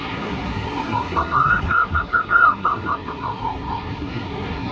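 A person whistling a short tune over the steady rush of breaking surf. The tune starts about a second in, climbs, holds high for a few notes, then falls back and stops near four seconds.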